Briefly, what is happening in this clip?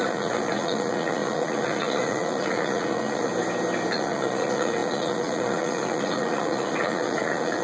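Saltwater aquarium's water circulation running: a steady sound of moving water with a faint even hum from its pump.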